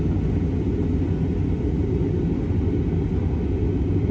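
Jet airliner cabin noise in flight: a steady, even low rumble heard from inside the cabin.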